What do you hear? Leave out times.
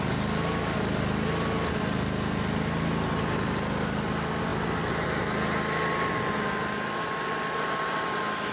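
Kohler CV725S 25 hp air-cooled V-twin engine running steadily on a test stand through its muffler.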